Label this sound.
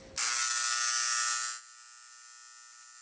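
electric engraver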